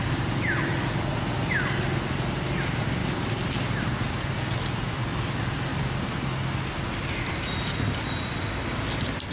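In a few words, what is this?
animal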